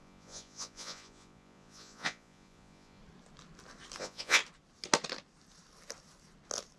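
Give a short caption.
Scattered crinkles and crunches from a clear plastic bag and knife work as a grouse is cut up and its meat handled.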